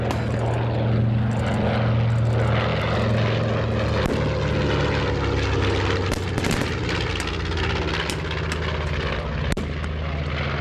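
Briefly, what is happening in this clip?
Piston-engined propeller aircraft running steadily, a loud, even engine drone with propeller noise.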